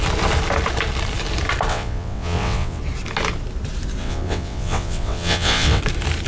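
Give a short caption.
Blocks of gym chalk crushed and crumbled between bare hands over loose chalk powder: a dry, continuous crunching and crumbling.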